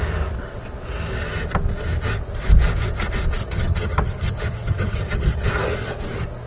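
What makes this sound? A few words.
scraping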